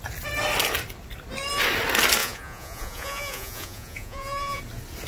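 A short, high animal call repeated about once a second, each one rising and falling, with a couple of short noisy bursts between the calls.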